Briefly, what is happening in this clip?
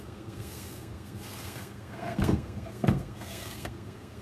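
Silicone soap-mold liner being worked out of its wooden mold box by hand: several short rubbing, scraping stretches.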